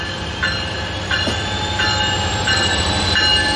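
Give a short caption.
A long freight train of tank cars and boxcars rolls past with a steady rumble of wheels on rail. After an abrupt cut, a MARC commuter train comes through, its locomotive and passenger cars rolling by with a clickety-clack.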